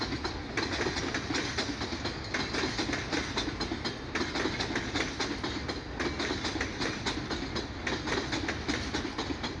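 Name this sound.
freight train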